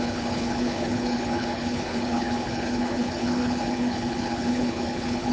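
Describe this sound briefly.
An electric motor running at one steady pitch: a loud, constant hum that does not change.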